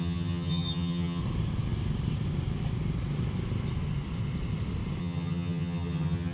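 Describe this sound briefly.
Many motor scooter engines idling and moving off together: a steady low drone of small engines.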